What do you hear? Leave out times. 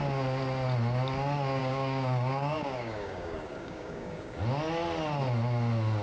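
A small engine revving in three spells.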